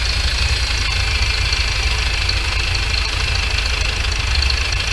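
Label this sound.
tractor engine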